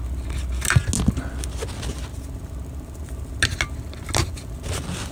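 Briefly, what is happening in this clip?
AAA batteries being prised out of a plastic remote control's battery compartment and handled: a few sharp clicks and taps of battery against plastic.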